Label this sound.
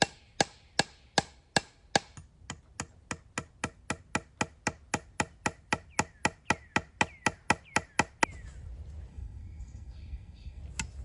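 hatchet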